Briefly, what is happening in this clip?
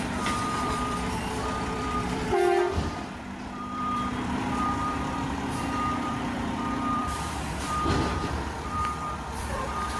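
Garbage truck engine running.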